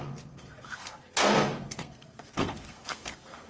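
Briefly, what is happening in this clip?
AR-15 carbine firing about eight single shots, each with a short echoing tail: three spaced shots.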